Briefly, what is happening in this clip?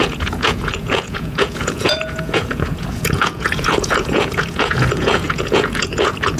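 Close-miked eating sounds.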